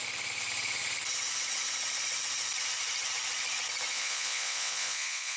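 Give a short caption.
Cordless drill spinning a 3/4-inch spade (paddle) bit that chews through soft aluminium heat-sink fins.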